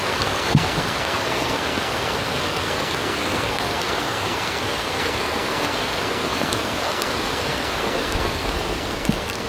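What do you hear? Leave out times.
Steady rain falling on woodland leaves, with scattered sharp ticks.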